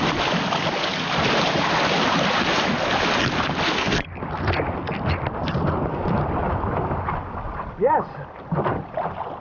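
Dragon boat paddle blade driven hard and fast into the sea from a one-person outrigger canoe, splashing on each stroke, with wind on the microphone. This is the hard, splashy hammering stroke that jars the joints. About four seconds in, the bright hiss cuts off suddenly and the strokes go on duller.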